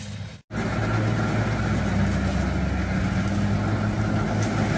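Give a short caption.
A brush cutter's small engine with its revs falling away.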